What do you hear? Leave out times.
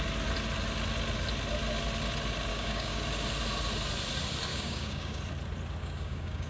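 Diesel engine of a 5-ton dump truck running steadily while its hydraulic hoist tips the bed up to dump a load of soil.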